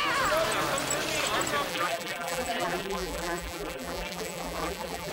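A voice calling out, loudest at the start and fading within the first second, followed by fainter distant voices and then near-quiet background.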